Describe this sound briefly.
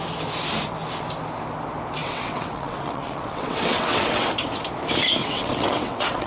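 Stainless steel Solo Stove fire pit being handled and lifted out of its fabric carry bag: rustling of the bag and a few light metal knocks and scrapes.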